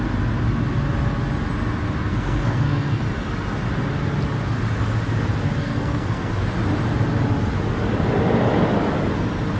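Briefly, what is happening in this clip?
Steady hum and whir of running industrial machinery in a machine shop.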